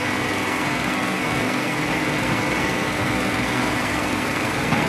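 Steady hum and hiss of a running oscillating wall-mounted electric fan, with a thin constant high whine.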